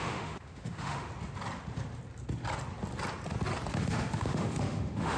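A horse cantering on soft sand arena footing: a steady run of hoofbeats, with the horse's breaths puffing in time with its strides.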